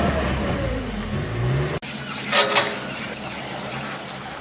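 Wheel loader's diesel engine running, rising in pitch as it revs up, then cut off abruptly about two seconds in. A short swoosh follows about half a second later.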